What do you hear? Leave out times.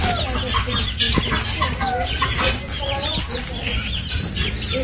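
A brood of chicks peeping over and over in short, high, falling chirps. Lower soft clucks come in here and there.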